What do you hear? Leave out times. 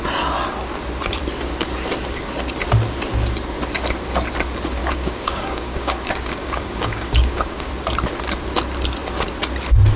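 A person eating close to a microphone: chewing with many small clicks of a metal spoon and chopsticks against bowls.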